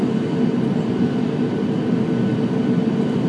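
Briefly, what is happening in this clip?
Steady jet engine and airflow noise inside an airliner's cabin on approach to land.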